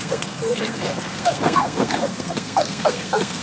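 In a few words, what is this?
puppy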